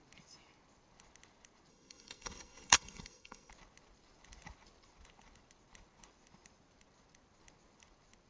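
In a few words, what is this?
knocks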